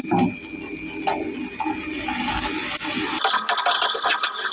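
Wooden spatula stirring and scraping a thick beetroot and coconut mixture in a non-stick kadai, with a few soft knocks against the pan and a run of small scraping clicks near the end; the mixture is being sautéed until its water cooks off.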